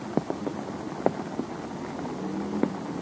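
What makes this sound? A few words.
vehicle engine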